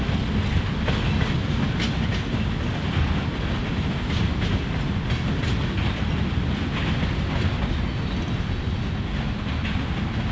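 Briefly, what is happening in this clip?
Freight cars (tank cars and covered hoppers) rolling past over a grade crossing: a steady low rumble with wheels clicking over the rail joints and crossing.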